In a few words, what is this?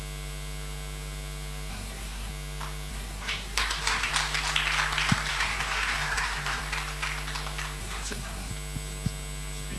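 applause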